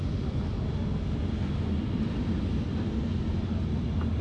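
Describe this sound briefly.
Carris Remodelado heritage tram running through the streets, heard from on board.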